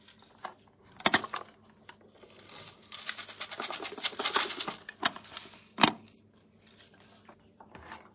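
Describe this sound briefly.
Small hard plastic toy pieces handled by hand: scattered sharp clicks and knocks.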